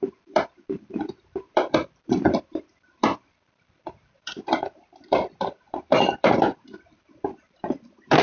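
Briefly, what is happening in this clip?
Screwdriver and fingers working plastic fasteners loose from a corrugated cardboard packaging insert.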